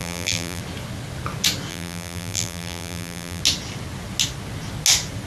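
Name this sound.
lock pick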